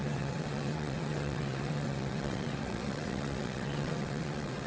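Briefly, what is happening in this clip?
Steady low hum of laundromat machines running.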